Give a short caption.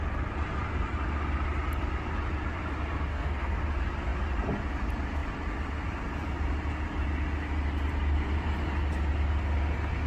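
Steady low rumble of vehicle engines and road traffic, with a few faint clicks.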